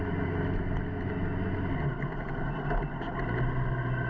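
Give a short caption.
Engine of the vehicle being driven, running steadily under way.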